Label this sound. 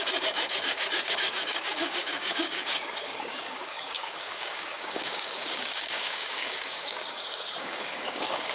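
scraping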